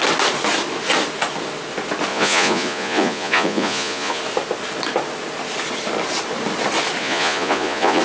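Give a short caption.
Cardboard netbook box being handled and turned in the hands.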